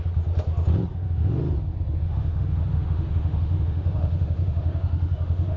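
2006 Ducati Monster 620's air-cooled two-valve L-twin idling steadily with a rapid, even pulse. Faint voices of people close by sit over it.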